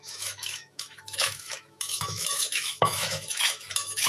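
Wooden pestle pounding in a clay mortar while a metal spoon scrapes and turns the ingredients, mixing Thai papaya salad. Uneven knocks about once a second, with scraping between.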